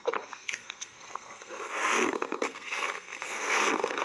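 Matcha-powder-coated reshaped ice being bitten and chewed close to the microphone: a few sharp crackles, then a louder, dense stretch of crunching about halfway through as a big bite is taken.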